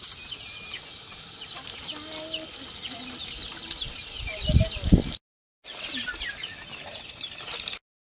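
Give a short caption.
Chickens: a steady run of short, high, falling peeps, with a few lower clucks mixed in.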